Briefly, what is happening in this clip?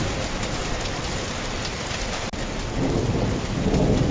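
Steady heavy rain hissing.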